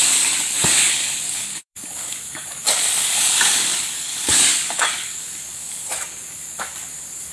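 Long-pole harvesting sickle working in the crown of a tall oil palm: rustling fronds with a series of sharp cracks and knocks, the heaviest about half a second in and about four and a half seconds in.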